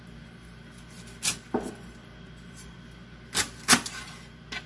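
Kitchen knife cutting broccoli on a wooden cutting board: five sharp knocks of the blade striking the board, in two close pairs and then a lighter one near the end.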